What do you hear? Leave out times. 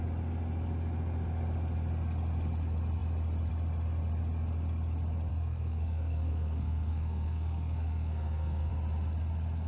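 Crawler tractor's diesel engine running at a steady speed while the bulldozer pushes soil and brush with its blade.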